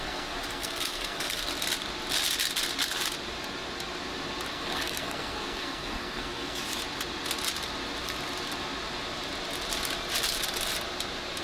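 Steady background hum with several short bursts of light clattering and clinking of small hard objects.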